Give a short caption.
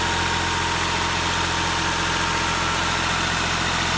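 Three-cylinder Perkins diesel engine of a Massey Ferguson 240 tractor idling steadily.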